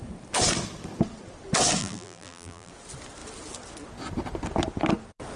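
Two shotgun shots from a double-barrelled shotgun, about 1.2 seconds apart, each a loud crack with a short ringing tail. A few lighter clicks and knocks follow near the end.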